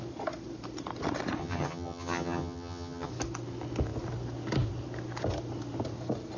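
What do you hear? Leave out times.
Trading cards being handled by hand.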